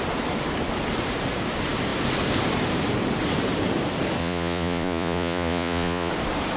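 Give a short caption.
Recorded ocean surf, a steady wash of waves, played as the sound installation's ocean audio track.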